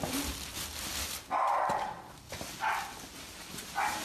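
A dog barking in kennels: three short barks, the first and loudest about one and a half seconds in, then two weaker ones.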